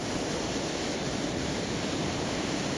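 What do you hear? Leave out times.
Ocean surf: waves breaking and whitewater washing up the beach in a steady, continuous rush.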